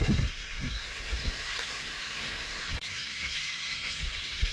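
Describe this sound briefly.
Rabbit pieces frying in a pan.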